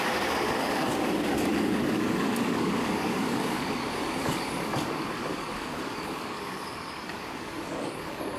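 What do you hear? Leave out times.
Class 158 diesel multiple unit running past along the platform.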